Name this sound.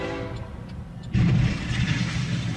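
train horn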